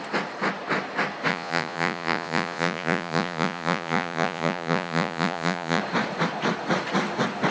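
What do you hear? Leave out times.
LNER Thompson B1 class 4-6-0 steam locomotive 61264 working hard away from a station with five coaches.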